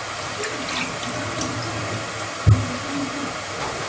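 Soffritto of chopped onion and carrot sizzling gently over low heat in a steel pot, with a stock cube melting into it: a steady hiss with a few faint pops.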